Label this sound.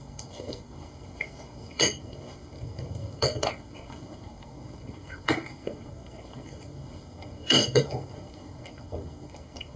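spoon and bowl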